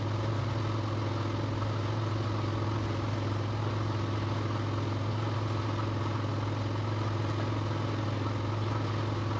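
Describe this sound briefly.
A steady machine drone with a strong low hum that keeps the same pitch and level throughout, with no knocks or pauses.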